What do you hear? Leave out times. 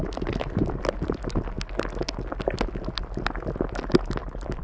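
Steady bubbling, churning water.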